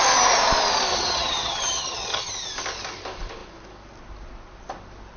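Electric drill with a wire cup brush coasting down after being switched off: its whine falls steadily in pitch and fades over about three and a half seconds. A few light clicks and knocks follow.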